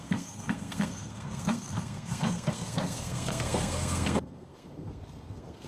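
Footsteps crunching in snow, about three a second, over a steady low rumble. The sound drops off suddenly about four seconds in, leaving a quieter, noisy background.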